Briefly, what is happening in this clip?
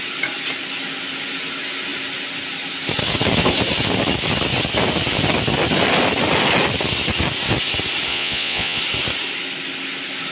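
Large sawmill band saw ripping a log lengthwise.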